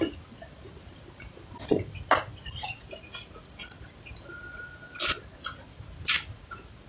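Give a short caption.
A person eating young jengkol beans: irregular short clicks and crunches from chewing and from fingers handling and peeling the beans' skins, about a dozen sounds.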